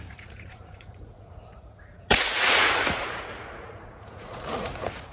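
A single sharp .22 rimfire rifle shot about two seconds in, followed by a rush of rustling noise that fades over about a second and a half. Two sharp clicks come near the end.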